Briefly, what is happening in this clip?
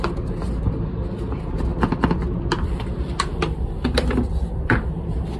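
A dozen or so light, irregular clicks and taps over a low steady hum.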